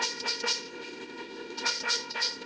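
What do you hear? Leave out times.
Passenger train running along the track with a steady rumble while its horn sounds on one note.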